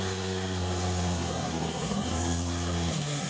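Diesel engine of a large John Deere tractor running hard under load in a tractor pull; the engine note changes about two and a half seconds in.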